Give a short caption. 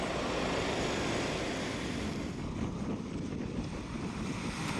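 Ambulance siren on a slow wail.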